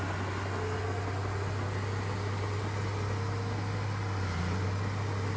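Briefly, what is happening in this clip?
Diesel engine of heavy earthmoving machinery (dozer or dump truck) running steadily with a low, even drone.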